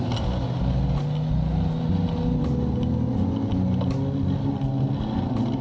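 A motor vehicle engine running, its pitch shifting up and down, with scattered light clicks.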